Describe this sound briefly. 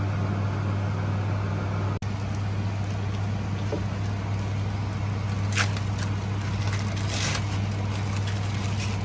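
Electric kitchen fan running with a steady low hum and a wash of air noise. A handful of sharp crackles are heard, like hot fat spitting on the baking tray.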